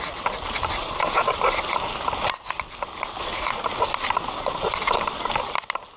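Mountain bike clattering and rattling over a rough dirt trail, with many irregular knocks over a steady rush of tyre and trail noise. It cuts off suddenly about five and a half seconds in.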